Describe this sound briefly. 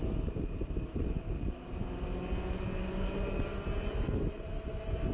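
Mazda MX-5 race car's four-cylinder engine heard from inside the car, accelerating hard through the gears: the engine note climbs steeply and drops back at each gear change. Loud wind and road noise run underneath.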